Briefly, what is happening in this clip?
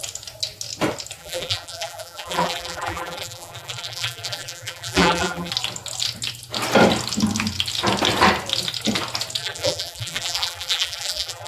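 Eggplant balls deep-frying in a small saucepan of hot oil.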